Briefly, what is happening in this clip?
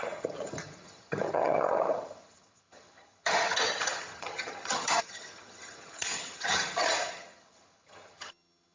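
Metal parts of an old fan heater being taken apart and handled on a wooden workbench: a string of short clinks, knocks and scrapes, with brief pauses between them.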